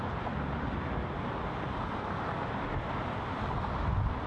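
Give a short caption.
Steady noise of fast car traffic passing close by, tyres and engines running together into a continuous wash.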